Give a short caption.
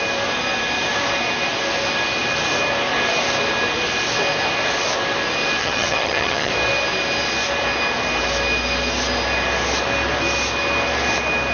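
Leaf blower running steadily at one constant pitch with a fixed whine, blowing rainwater off wet asphalt.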